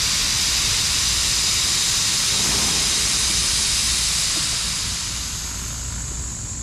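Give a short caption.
Air rushing out of an inflatable FlatJack tire leveler through its open valve as it deflates under a wheel.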